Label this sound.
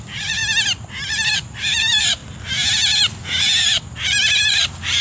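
myna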